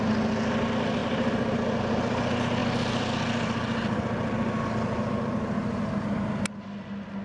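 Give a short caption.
Two EMD GP38-2 diesel switching locomotives with 16-cylinder two-stroke engines running under load as they move a cut of freight cars, with a steady low engine drone and the clatter of the cars.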